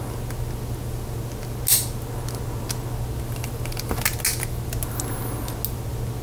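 Sharp clicks from the action of a partly disassembled Smith & Wesson 642 J-frame revolver as it is handled to get the hammer out: one loud click about one and a half seconds in, a few smaller ones about four seconds in, and a faint one near the end.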